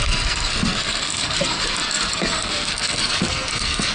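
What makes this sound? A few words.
wind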